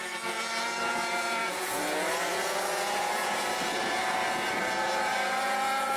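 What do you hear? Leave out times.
Several pocket bikes' small two-stroke engines buzzing at high revs in a race, their pitches rising and falling as the riders rev up and ease off.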